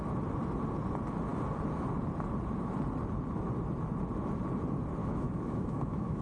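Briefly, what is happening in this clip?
Steady wind and road noise on the microphone of a moving e-bike.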